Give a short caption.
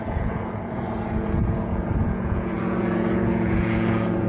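A steady engine drone, holding one pitch with a little wavering, with a few brief jumps in loudness.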